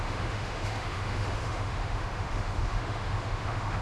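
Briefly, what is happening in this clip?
Steady rush of running stream water, with a few sharp clicks.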